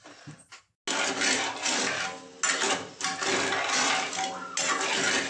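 A metal ladle stirring sugar and water in an aluminium kadai, scraping and clinking against the pan as it breaks up sugar that has hardened in the hot pan for syrup. It starts suddenly about a second in, after a few faint spoon clicks.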